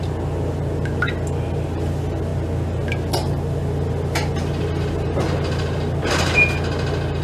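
Silicone spatula stirring a hot lye-and-oil liquid soap mixture in a glass measuring jug: a few faint taps and scrapes against the glass, with a slightly louder knock or scrape about six and a half seconds in, over a steady low hum.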